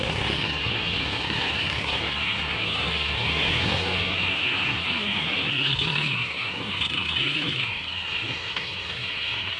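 Diesel tractor engine running while a front loader works sand, its speed stepping up and down as the loader works.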